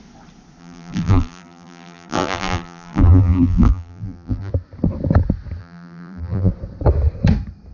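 Cutting board being handled and laid on a kitchen countertop: a string of knocks and thuds, starting about a second in and stopping a second or so before the end.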